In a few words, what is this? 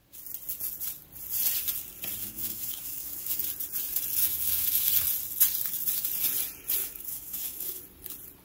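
tree branches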